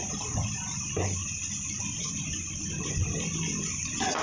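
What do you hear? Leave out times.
Chopped onions and shallots sizzling in hot sesame oil in a kadai: a steady hiss with a few faint crackles.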